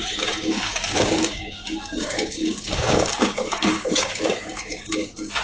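Budgerigars chirping and chattering in an aviary, with a sharp click a little after four seconds.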